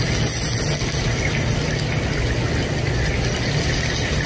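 Steady low background hum and hiss with no distinct events.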